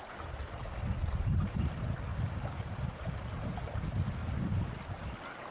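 Wind buffeting the microphone outdoors, a gusty low rumble that swells and then dies away near the end, over a steady soft hiss.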